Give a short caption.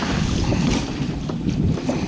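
Wind buffeting the microphone over a kayak on open water, with scattered light knocks and clicks from the hull and gear and some splashing as a hooked fish is brought alongside.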